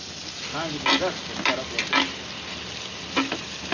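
Sausage and chicken sizzling in a black cast-iron pot while a metal spoon stirs them, scraping and clinking against the pot about half a dozen times.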